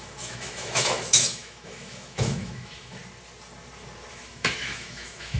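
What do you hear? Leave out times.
Kitchen things being handled on a plastic cutting board and stainless-steel counter: a series of sharp knocks and clatters, about five in all.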